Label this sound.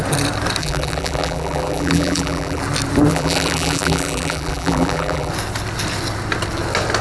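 yellow jacket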